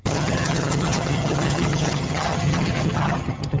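Film soundtrack of horses galloping in a charge, a dense clatter of hooves with battle noise, coming in abruptly after a moment's silence and thinning out near the end.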